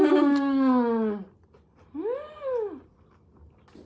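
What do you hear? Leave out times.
A woman's long, falling hummed 'mmm' of delight at the taste of food.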